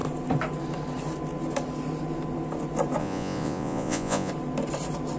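Light clicks and taps of a plastic stand being handled and shifted on a wooden tabletop: a handful of scattered sharp ticks, two close together past the middle, over a steady low hum.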